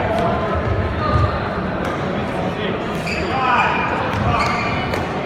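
Badminton play on an indoor court: sharp racket hits on the shuttlecock and short shoe squeaks on the court floor, over voices around a reverberant sports hall.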